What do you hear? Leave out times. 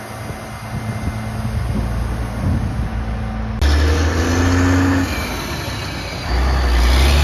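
Cat C15 (6NZ) diesel of a Western Star 4900 grapple truck running steadily while it powers the Palfinger loader lifting a concrete block.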